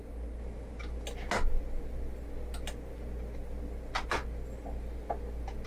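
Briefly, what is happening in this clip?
Computer mouse clicks.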